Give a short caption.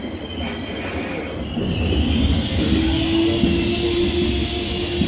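Locomotive-hauled passenger train rolling past on the station tracks: a heavy, steady rumble of the locomotive and coaches on the rails.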